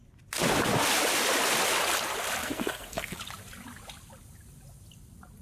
splash body dive into water pool
recorded with Sony PCM-D50, Tascam DAP1 DAT with AT835 stereo mic, or Zoom H2
dive, body, water, into, pool, splash